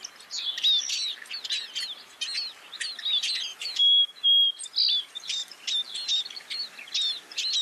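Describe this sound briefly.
Scaly-breasted munia (spice finch) calling: a rapid run of short, high chirps, with one brief held whistle.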